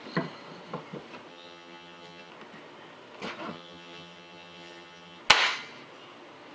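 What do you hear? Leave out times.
A wooden reproduction buttstock is handled and pressed against the steel receiver of a Winchester 1895 lever-action rifle on a wooden bench.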